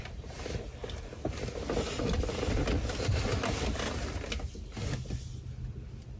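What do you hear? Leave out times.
Low rumble inside a car cabin, with a few short knocks and rustles from the phone being handled and people shifting in their seats.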